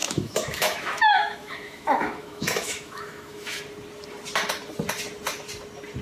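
Dry-erase markers writing on a whiteboard: scattered short taps and strokes, with a brief high squeak about a second in.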